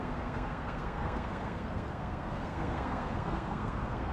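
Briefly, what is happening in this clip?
Steady city street traffic noise, a constant rush without pauses.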